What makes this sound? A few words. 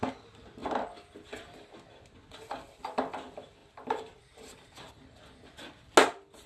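car bumper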